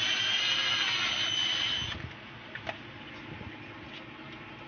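Cordless drill-driver motor running for about two and a half seconds as its screwdriver bit turns a terminal screw on a plastic lamp holder: a steady high whine that then stops. A couple of small clicks follow.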